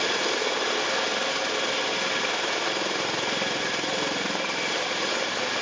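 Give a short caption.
Sikorsky CH-53K King Stallion heavy-lift helicopter hovering low, its three turboshaft engines and big rotor making a steady whine of several high tones over a broad rush.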